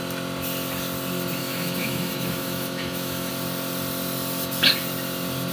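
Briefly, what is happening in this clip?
Gravity-feed air spray gun hissing steadily as it sprays finish onto a wooden door, over a steady hum of tones.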